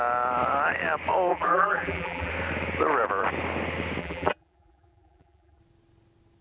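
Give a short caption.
Aircraft radio voice transmission heard over the cockpit intercom, narrow and tinny, over a low steady hum.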